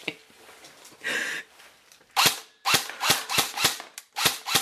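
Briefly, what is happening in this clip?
JG HK416 airsoft electric rifle firing a rapid string of semi-automatic shots, a few spaced ones first.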